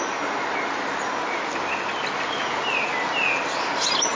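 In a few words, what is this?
birds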